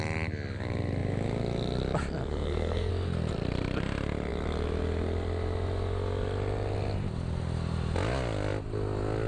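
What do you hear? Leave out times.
Honda motorcycle engine running hard, its pitch rising and falling over and over as the throttle is opened and closed, with a low rumble of wind and road underneath.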